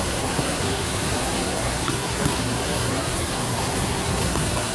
Muhlenberg College Hillel, West Chew Street, Allentown, PA, USA - Muhlenberg College Prosser Entrance
Recorded at the entrance to a Freshman dorm building, it was raining.
2 December, 20:30